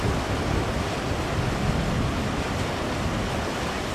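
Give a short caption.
Wind buffeting the microphone.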